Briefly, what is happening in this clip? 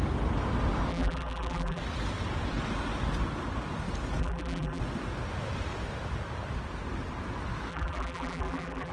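Street traffic noise with wind buffeting the phone microphone.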